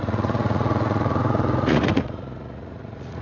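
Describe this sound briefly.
Yamaha YBR-G motorcycle's single-cylinder engine pulling away.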